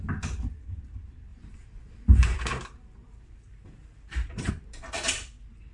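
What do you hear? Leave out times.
Scattered clicks and knocks of metal and plastic parts being handled as a bolt, washer and hand-wheel nut are fitted to a lawn mower's lower handle.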